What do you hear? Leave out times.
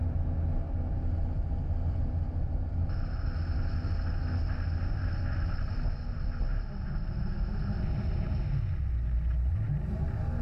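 Jet ski engine running at speed on the water.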